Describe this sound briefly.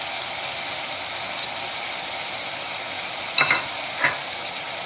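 Chopped onions and ginger-garlic paste sizzling steadily in hot mustard oil in a kadhai, with a spatula scraping and clicking against the pan.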